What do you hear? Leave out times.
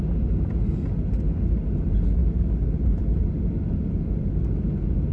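Steady low cabin rumble inside a Boeing 737-800 airliner on the ground just after landing, with the engines and the rolling aircraft heard through the fuselage.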